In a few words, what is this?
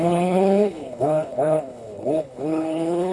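RC truck engine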